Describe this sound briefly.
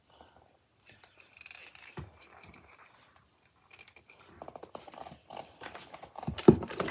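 Hands handling a plastic toy figure and its packaging: scattered scratches, small clicks and rustles.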